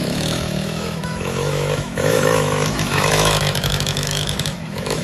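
Tuned 116cc underbone motorcycle with a racing exhaust being ridden hard through a tight corner, the engine revving up and easing off; it is loudest as it passes close about two and a half to three and a half seconds in.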